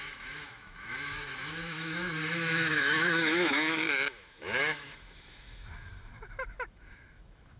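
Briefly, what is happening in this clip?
Honda CRF450R four-stroke dirt bike engine revving hard under load up a steep hill climb.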